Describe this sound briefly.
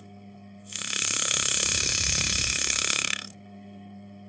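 Pneumatic engraving machine's graver hammering with a fast, even buzz, switched on and off by a homemade foot pedal's air valve.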